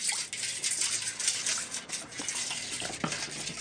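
A coiled wire whisk churning a thin green pandan agar-agar mixture in a pot, a steady liquid swishing with a few light clicks of metal on the pot.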